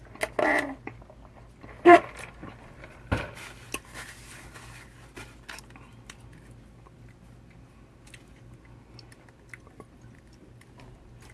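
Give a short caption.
Close-up eating sounds: a person chewing and crunching crispy fried fish, with scattered mouth noises. There are a few sharp knocks.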